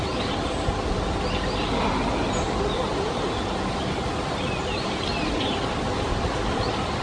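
Steady outdoor background noise with faint, short, high bird chirps scattered through it.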